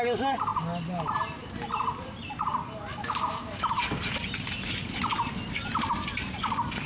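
Domestic fowl calling in a regular series of short calls, about two a second, starting after a second of speech.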